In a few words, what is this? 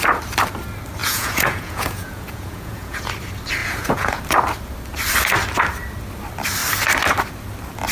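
book pages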